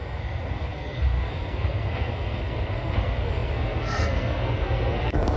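A crow cawing a few short times over a steady low rumble from a distant freight train.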